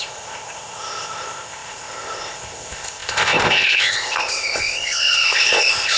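A door being opened: a clatter about three seconds in, then a long squealing creak that slides slowly down in pitch.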